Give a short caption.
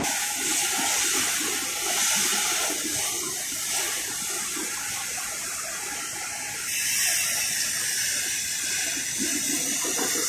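Steady hiss of water spraying from a car-wash hose, rinsing a soaped pickup truck.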